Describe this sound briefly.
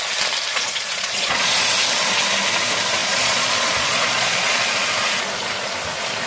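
Potato pieces frying in hot oil in a kadai, with a crackling sizzle.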